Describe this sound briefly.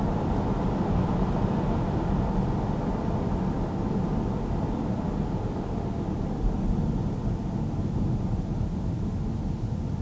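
Inside the cabin of a BMW F30 330d at speed: the steady drone of its 3.0-litre straight-six turbodiesel mixed with road and tyre noise.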